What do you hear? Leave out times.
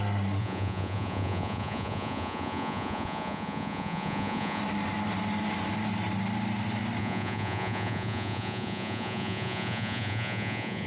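V6 banger race cars running laps on an oval track, their engines rising and falling in pitch as the cars come by and move away.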